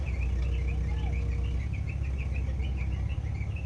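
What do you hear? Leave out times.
Steady low rumble of a hydra crane's diesel engine running.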